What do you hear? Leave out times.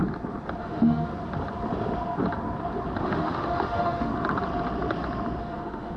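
Wind rushing over the microphone of a hang glider in flight.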